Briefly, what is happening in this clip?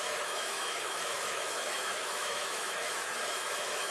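Handheld hair dryer running steadily, blowing over wet watercolour paint to dry it: an even rushing blow with a faint high whine through it.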